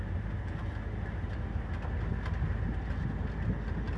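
Motorcycle engine running steadily while riding over a rough, stony dirt track, with a constant rushing noise and small scattered knocks and rattles from the stones.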